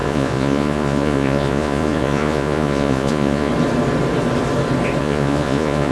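Steady electrical-mechanical hum with a constant hiss, holding several fixed tones, and a few faint ticks.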